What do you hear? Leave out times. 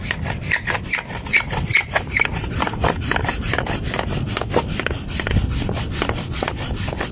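Wooden bow drill in use.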